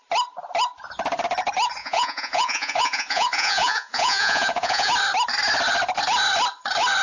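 White-breasted waterhen calls: a loud, regular series of short hooked notes, about two to three a second. From about a second in, many calls overlap into a dense chorus, which thins back to the single series near the end.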